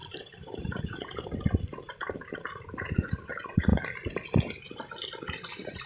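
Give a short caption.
Irrigation water trickling and splashing through a flooded crop field.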